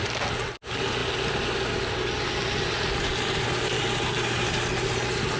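Duck pieces sizzling steadily as they sauté with vegetables in a pot over a wood fire, over a constant low hum. The sound cuts out for an instant just under a second in.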